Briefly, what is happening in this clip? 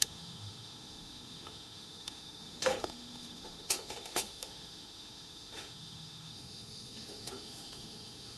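Crickets chirping steadily.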